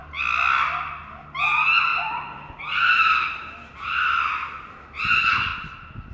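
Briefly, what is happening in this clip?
Chimpanzees screaming in a fight.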